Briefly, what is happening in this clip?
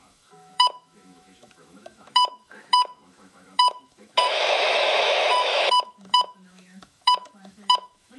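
A glitching Midland WR-100 weather alert radio beeps over and over: many short, high beeps in irregular clusters, each with a click.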